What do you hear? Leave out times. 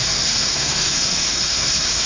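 Woodmizer LT15GO bandsaw mill running under its 25 hp Kohler engine, the band blade sawing through a pine log: a steady engine note under a hiss of cutting.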